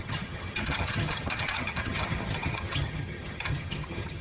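Footsteps hurrying up a flight of stairs: a run of irregular light knocks and clicks, several a second.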